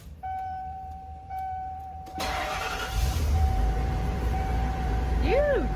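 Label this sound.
van engine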